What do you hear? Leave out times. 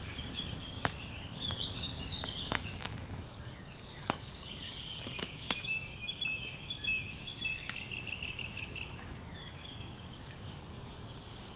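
Songbirds singing outdoors in repeated chirping, trilled phrases, with scattered sharp clicks and taps from hands handling a raw duck on a wooden cutting board.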